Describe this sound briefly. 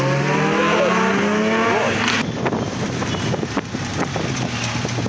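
Lamborghini Huracan Performante Spyder's V10 engine accelerating hard, its pitch climbing and dropping back several times as it shifts up through the gears.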